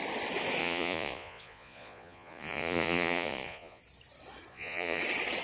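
Small waves in shallow water washing in and out, swelling three times about two seconds apart.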